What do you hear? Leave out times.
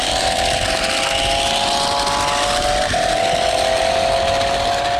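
Toy remote-control stunt car driving over gravelly dirt.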